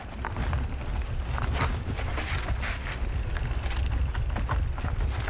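A mountain bike rolling fast down a dry dirt-and-rock singletrack, with frequent clicks and rattles of tyres on loose stones. Wind buffets the action camera's microphone with a steady low rumble.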